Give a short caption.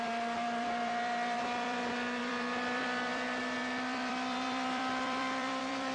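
Acura RSX Type S race car's 2.0-litre four-cylinder engine at high revs, heard from inside the cabin, pulling hard with its pitch climbing slowly.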